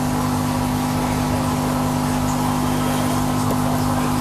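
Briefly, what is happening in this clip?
Steady hum of running aquarium equipment, several steady tones over a low drone.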